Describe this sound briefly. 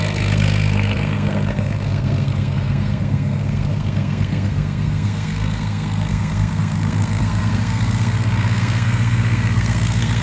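A Hawker Hurricane's Rolls-Royce Merlin V12 engine runs at low power as the fighter taxis past, a steady low engine note.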